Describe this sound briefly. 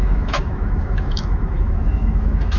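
Hands handling an unpotted succulent's root ball, with soft crunching and a few scattered clicks of loose potting soil and grit falling onto the tray.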